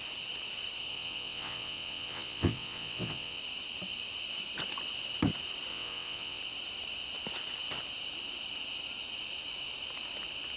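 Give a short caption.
Chorus of night insects, crickets and katydids of late summer, trilling steadily at several high pitches. A few short sharp clicks and knocks of fishing gear being handled break in.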